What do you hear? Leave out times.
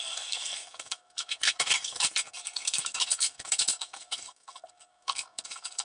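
Arc welding on steel.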